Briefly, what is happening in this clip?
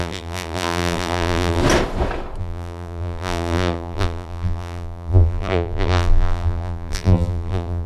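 A run of short knocks, clatters and handling sounds, like doors, drawers or cupboards being worked.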